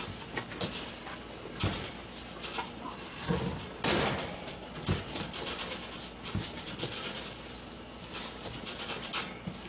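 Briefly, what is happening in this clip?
Hands kneading sticky ube bread dough in a stainless steel bowl: irregular squishing and slapping.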